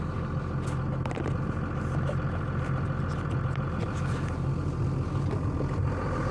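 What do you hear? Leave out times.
Car driving.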